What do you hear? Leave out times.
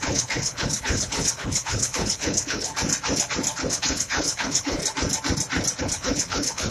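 Mobile rice milling machine running.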